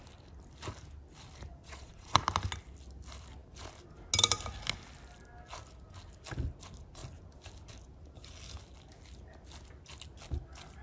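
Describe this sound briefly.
A metal spoon stirring a moist minced-meat, herb and rice dolma filling in a glass bowl: wet mixing sounds with irregular clinks, knocks and scrapes of the spoon against the glass, a few of them louder.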